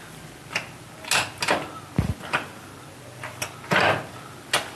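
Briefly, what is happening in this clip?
A 1300cc car's manual gearbox being shifted by hand through its floor lever and shift cables: a string of separate clicks and clunks from the lever and selector mechanism.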